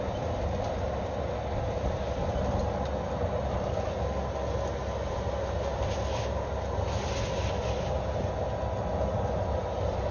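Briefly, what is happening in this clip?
Steady running noise of a small open-sided cart driving on a wet road in the rain: motor and tyre hiss mixed with rain and wind.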